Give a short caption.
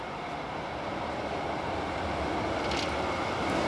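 Trams passing on a city street.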